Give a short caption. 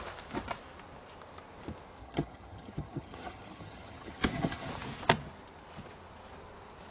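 Black corrugated plastic (coroplast) hive wrap being handled and slid down over a wooden beehive.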